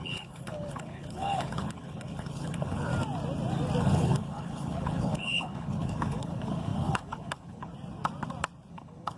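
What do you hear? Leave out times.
Frescobol paddles hitting a small ball back and forth in quick, regular knocks.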